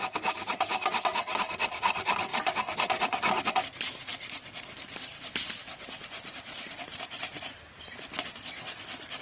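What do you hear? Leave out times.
Carrots being grated by hand on a flat metal grater resting on a steel tray: a steady run of quick scraping strokes, broken by a few short pauses.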